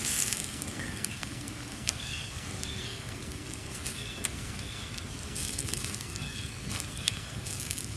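Campfire crackling, with scattered sharp snaps and brief hisses. Short high chirps come in pairs several times.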